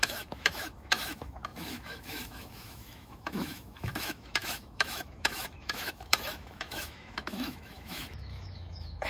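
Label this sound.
hoof rasp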